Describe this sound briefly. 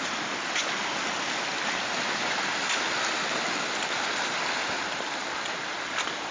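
Ocean surf washing on a rocky shoreline.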